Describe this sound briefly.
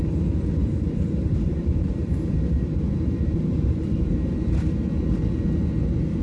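Boeing 737-800's CFM56-7B jet engines spooling up to takeoff thrust, heard from inside the cabin.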